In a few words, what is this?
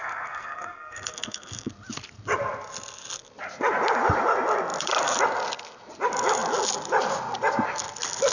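hand auger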